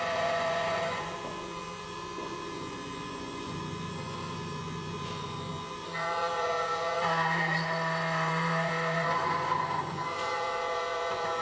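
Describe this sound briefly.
SEC-E9 CNC key cutting machine milling a Honda HON66 key blank: the spindle motor whines steadily while the clamp is driven under the cutter, its low hum changing pitch in steps as the axes move.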